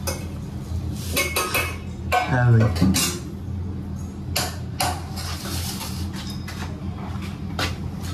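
Stainless steel pots, lids and utensils clinking and clattering against each other as they are washed by hand, in a run of separate sharp clanks.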